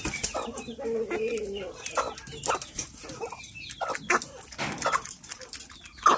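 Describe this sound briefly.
Chickens clucking as they peck dried corn kernels from a hand.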